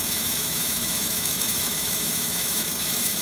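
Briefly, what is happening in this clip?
Fiber laser marker engraving a metal plate at a slow marking speed for a darker mark: a steady hiss with a faint steady high tone, unchanged throughout.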